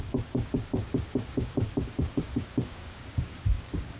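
Black felt-tip marker drawing quick short hash-mark strokes on paper, about five strokes a second, faint. The strokes stop nearly three seconds in, with two softer ones after.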